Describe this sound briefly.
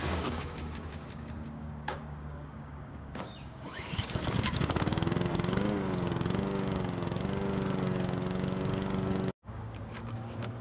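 Small lawn mower engine starting.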